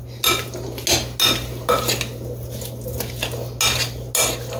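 A metal spoon stirring oiled, seasoned butternut squash cubes in a mixing bowl, with irregular clinks and scrapes of the spoon against the bowl over a steady low hum.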